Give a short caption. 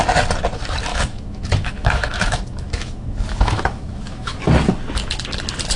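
Trading card packs being torn open by hand and their wrappers crinkled, with scattered sharp snaps and clicks.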